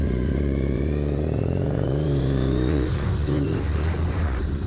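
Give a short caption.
Motorcycle engine running under way.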